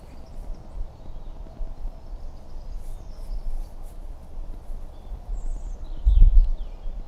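Outdoor woodland ambience: a low rumble of wind on the microphone that swells about five and a half seconds in, with a few faint bird chirps.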